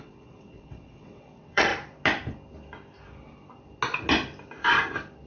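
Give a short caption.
A spoon clinking and scraping against a ceramic baking dish while sour cream is spread over a fish. There are about eight sharp, irregular clinks with quiet gaps between them.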